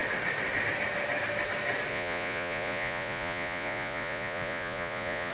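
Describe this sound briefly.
O gauge model trains running on three-rail track: a steady rolling rattle of wheels over the rails with a constant hum.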